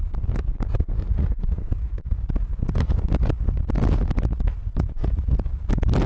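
Slowed-down, looped road-vehicle noise: a loud, low, throbbing rumble broken by rapid irregular clicks and stutters.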